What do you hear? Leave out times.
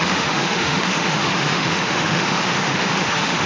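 Fountain water spilling down a curved stone wall into its basin: a steady, even splashing rush that does not change.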